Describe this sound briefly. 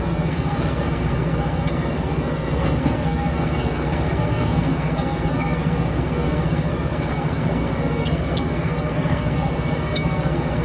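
Kobelco crawler crane's diesel engine running steadily at idle, with a few small metallic clinks.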